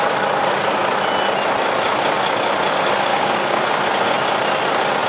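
Steady, loud machinery noise in a yacht's engine compartment where a Seakeeper 16 gyrostabiliser is running, its sphere tilting to and fro as it stabilises the boat.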